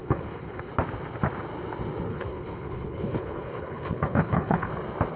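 Aerial firework shells bursting: a few sharp bangs, the loudest about a second in, then a quick run of five or six bangs near the end.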